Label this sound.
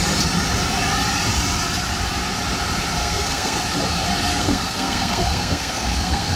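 steam locomotive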